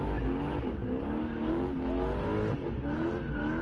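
Classic car doing a burnout: the engine is held at high revs that rise and fall repeatedly while the spinning rear tyres squeal.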